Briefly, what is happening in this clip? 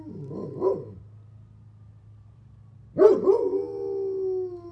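A Great Pyrenees howling: four long howls, each starting high and sliding down in pitch, joining a fire truck siren. The siren wails faintly underneath, its pitch slowly rising and falling.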